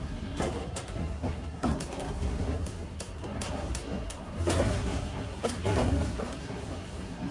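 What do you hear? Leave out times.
Keifuku Electric Railroad (Randen) tram running, heard from inside the car: a steady low running noise with irregular clacks of the wheels over the rail joints.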